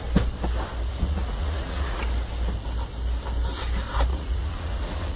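Light handling noises of someone rummaging for a roll of tape, with a short rustle near the four-second mark, over a steady low hum.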